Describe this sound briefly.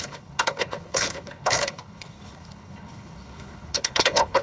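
Socket ratchet clicking in short bursts, with pauses, as nuts are backed off a bolted bracket.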